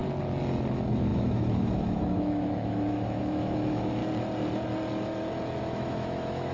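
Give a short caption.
Small-block supermodified V8 engine heard from the open cockpit at racing speed.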